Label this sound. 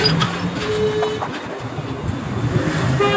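car horn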